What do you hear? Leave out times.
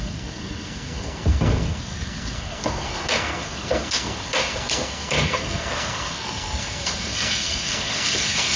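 Food frying in a pan, stirred with long cooking chopsticks.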